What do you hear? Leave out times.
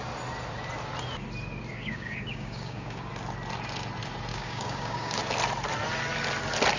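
LGB garden-scale model trains running on outdoor track.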